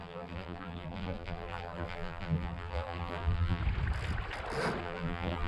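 Water splashing and rushing along the hulls of a Strike 20 trimaran under sail, with wind buffeting the microphone. The low wind rumble grows stronger about three seconds in.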